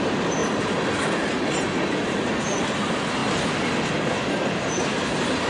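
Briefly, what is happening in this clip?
Freight train of covered hopper cars rolling past: a steady, loud rumble and clatter of steel wheels on the rails.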